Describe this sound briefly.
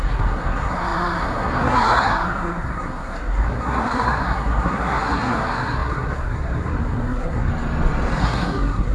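Road and engine noise inside a moving car's cabin: a steady low rumble while driving in slow traffic.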